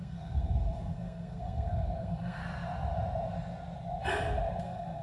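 Sharp, breathy gasps from a performer, twice near the end, over a steady droning tone and a low rumble.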